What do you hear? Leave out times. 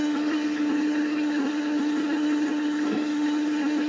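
Log loader's engine running at a steady speed, an even, unchanging hum, as the knuckleboom works logs at the truck.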